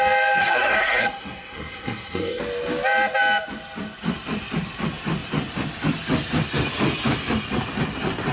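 Small steam tank locomotive blowing its whistle, a long blast that stops about a second in and a shorter blast about three seconds in, then its exhaust chuffing steadily at about three beats a second as it moves off.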